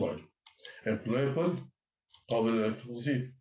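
A man speaking in short repeated phrases, with a sharp computer mouse click about half a second in.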